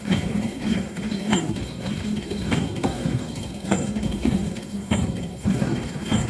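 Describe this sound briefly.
Horizontal flow wrapping machine running.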